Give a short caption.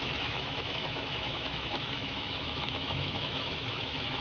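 Steady rushing noise of floodwater and rain on phone microphones, in several short clips joined by abrupt cuts.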